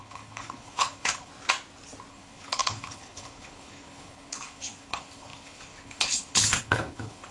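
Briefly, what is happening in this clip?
Irregular light metallic clicks and taps as a spanner works the mount of a Kodak Retina IIIc's shutter and lens assembly and the small metal parts are handled, over a faint steady hum.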